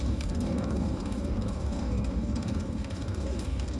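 Steady wind rush and rumble on a handlebar-mounted phone's microphone while riding a bicycle along a tarmac path, with the tyres rolling underneath.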